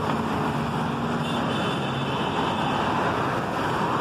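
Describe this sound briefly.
Street traffic noise, with cars passing close by, next to a standing articulated trolleybus. A steady low hum runs underneath.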